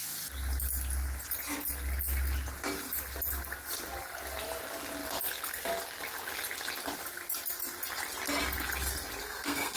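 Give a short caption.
Karanji dumplings deep-frying in hot oil in a metal kadai: a steady sizzle with many sharp crackles and pops.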